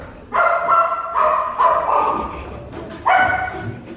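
A dog barking: four quick barks in a row in the first two seconds, then one more just after the three-second mark.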